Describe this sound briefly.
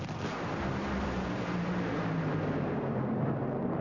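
Two Top Fuel dragsters' supercharged nitromethane V8 engines at full throttle, launching side by side and running the quarter mile: a loud, crackling din.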